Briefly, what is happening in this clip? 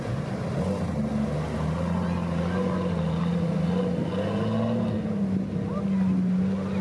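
Jeep Wrangler engine running under load off-road, its pitch rising and falling as it drives.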